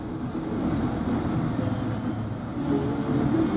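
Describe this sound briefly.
Car interior while driving: steady low engine and road rumble with muffled voices in the cabin.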